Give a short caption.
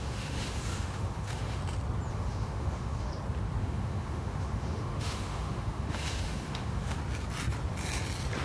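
Bacon rashers and burger patties sizzling on a wire rack over charcoal, with irregular spits and crackles of fat, over a low rumble of wind on the microphone.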